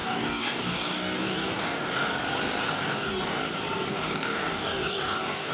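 Street traffic: vehicle engines running as pickups and a truck drive past close by, with a faint steady high tone under the noise.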